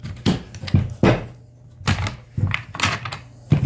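Hard plastic clicks and knocks of a Glock 26 pistol being forced into the polymer chassis of an MCK Gen 2 conversion kit: a tight fit, because the kit's door has not been opened. About half a dozen separate sharp knocks, the loudest a little over a second in.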